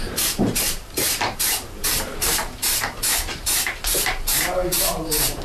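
Aerosol spray paint can giving short rapid bursts of hiss, about three a second, as gloss black paint goes onto model railway cars.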